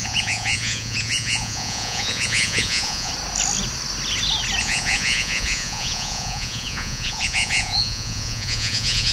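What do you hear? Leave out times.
Savannah birdsong: many short chirping calls.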